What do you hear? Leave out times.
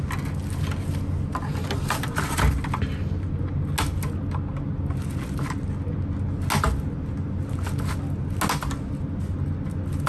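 Sharp, irregular clicks and snaps as a flat-blade screwdriver pries at a TV circuit board's plastic insulating sheet and its clips, working it loose: about half a dozen loud clicks with softer ticks between.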